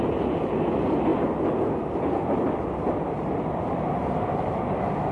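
A train running on the rails: a steady rumble, with a faint whine that rises slightly over the second half.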